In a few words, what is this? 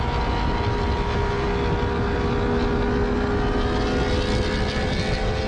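motorcycle engine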